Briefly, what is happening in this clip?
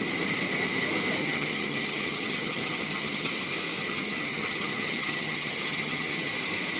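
Large sawmill band saw running steadily, its blade cutting a log fed on the carriage, with a constant high whine over a broad machine roar.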